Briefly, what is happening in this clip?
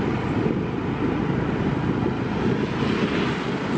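Steady rush of wind on the microphone mixed with vehicle road noise, heard while travelling alongside the rail line as the battery tram runs past.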